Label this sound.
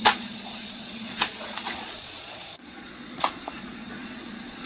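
shovel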